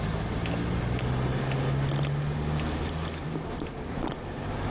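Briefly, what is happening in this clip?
A car driving along a road, heard from inside the cabin: a steady low engine and road rumble, with frequent sharp clicks and rattles over it.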